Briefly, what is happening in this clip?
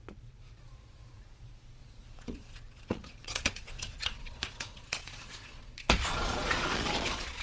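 Clicks and a loud rustle as vertical window blinds are pushed aside.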